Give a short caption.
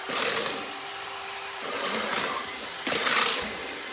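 iRobot robot floor cleaner running with a steady motor hum.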